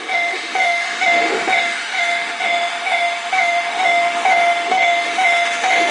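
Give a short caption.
Japanese railway crossing warning bell ringing in a rapid, steady repeating chime, the signal that the crossing is closed for a train. Underneath it a passing train's wheels clack on the rails.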